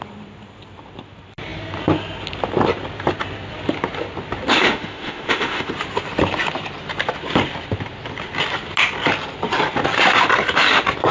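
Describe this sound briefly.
A cardboard doll box being opened by hand: packaging rustles, with scattered sharp clicks and taps.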